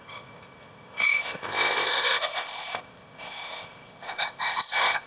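Pet parrots calling: a short chirp, then a longer wavering call, then sharp, shrill squawks near the end.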